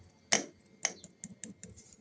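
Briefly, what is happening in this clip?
A lump of soft modelling clay tapped and pressed against a hard work board by hand.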